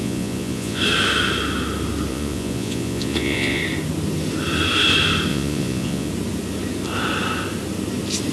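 A person breathing sharply through the nose four times, about every two seconds, faint. A few small clicks near the end.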